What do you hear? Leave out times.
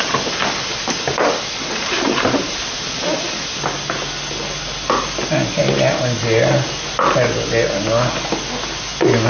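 Plastic grille inserts being pressed and snapped into the tabs of a ZR1-style front bumper cover: scattered sharp plastic clicks and knocks throughout.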